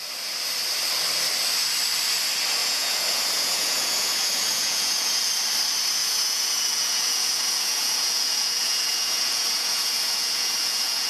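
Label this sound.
aircraft engine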